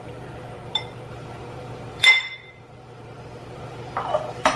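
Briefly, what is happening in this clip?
Metal serving spoon clinking against a ceramic casserole dish as cooked macaroni is spooned in.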